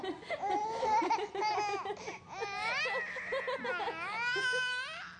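Baby laughing and squealing, with a stretch of long, high-pitched squeals that rise and fall in the middle.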